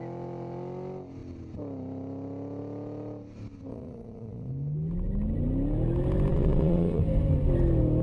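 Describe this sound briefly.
BMW E30 engine and exhaust under way. The revs climb through the gears, and the pitch falls away at each shift and when the throttle is lifted.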